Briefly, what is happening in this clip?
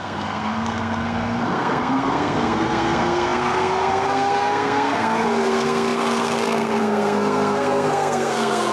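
Drag car with a Duramax turbodiesel engine launching and accelerating hard down the strip.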